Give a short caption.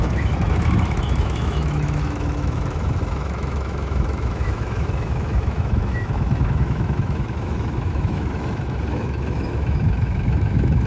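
New Holland 3630 tractor's three-cylinder diesel engine running steadily.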